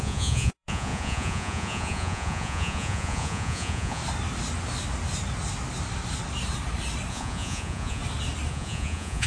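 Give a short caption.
Grackles calling, many short harsh calls in quick succession, over a steady low rumble.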